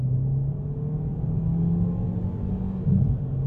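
2017 Chevrolet Cruze hatchback's 1.4-litre turbocharged four-cylinder engine pulling under acceleration, heard from inside the cabin. Its pitch rises, then drops a little past two and a half seconds in as the automatic transmission upshifts.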